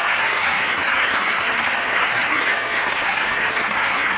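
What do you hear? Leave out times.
Studio audience applauding steadily, welcoming a guest's entrance.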